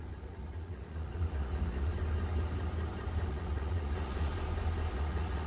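A 2022 Ford Super Duty pickup's engine idling steadily, heard from inside the cab as a low, even hum.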